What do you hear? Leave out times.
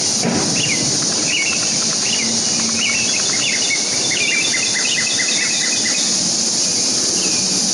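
Steady high-pitched drone of an insect chorus, with scattered chirps over it throughout.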